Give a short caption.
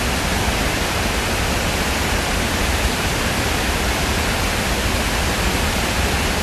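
Steady, unbroken rushing of a waterfall, an even wash of noise with a deep low rumble and no changes.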